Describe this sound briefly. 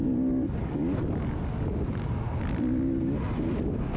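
Racing motorcycle engines running at high revs, their pitch rising and falling over and over through acceleration and gear changes.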